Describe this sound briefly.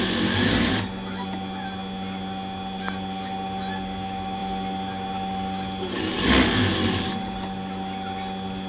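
Juki industrial sewing machine: a steady motor hum.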